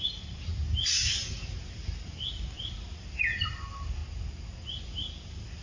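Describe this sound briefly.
Forest ambience.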